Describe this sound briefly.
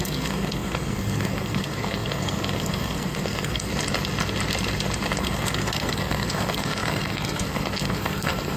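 Spaghetti in thick tomato sauce simmering in a pan, crackling and popping faintly, with scattered small clicks as a fork twirls and lifts the pasta. A steady low hum lies underneath.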